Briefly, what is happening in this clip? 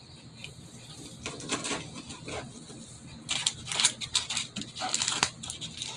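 A spatula scraping and cutting under pizza slices on a foil-lined pan, with the foil crinkling and crackling in irregular bursts.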